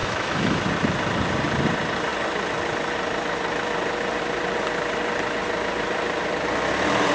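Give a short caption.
Level-crossing warning bell sounding steadily while the barriers are down.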